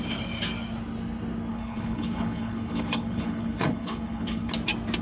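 A handful of sharp metal clicks and knocks under the truck, the loudest just before four seconds in, over a steady low hum.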